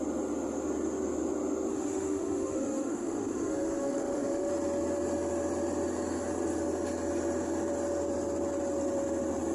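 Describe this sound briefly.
Steady road and engine noise of a car driving along a road, heard from inside the vehicle, with a faint whine that wavers slightly in pitch. Steady high-pitched tones run over it.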